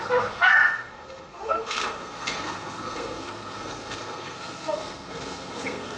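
A dog barking: one loud bark about half a second in, then a couple of shorter, quieter barks.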